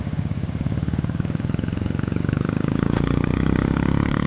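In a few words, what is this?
motorcycle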